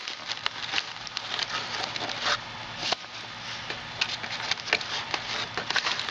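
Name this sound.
crumpling paper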